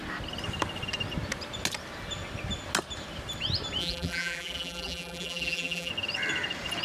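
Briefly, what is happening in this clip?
Cleaver chopping rabbit meat on a wooden board.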